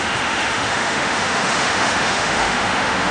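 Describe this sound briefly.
Steady background noise of road traffic.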